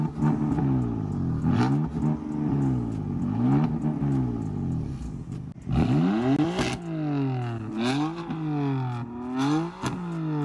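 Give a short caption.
2015 BMW M4's 3.0-litre twin-turbo inline-six being revved at a standstill, about seven quick throttle blips that rise sharply and fall back, with a short crack near the top of several of them.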